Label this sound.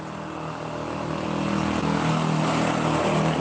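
vehicle engine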